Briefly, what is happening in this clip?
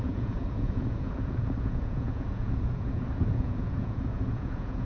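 Wind buffeting the microphone over the steady low rumble and rush of a cruise ship's wake.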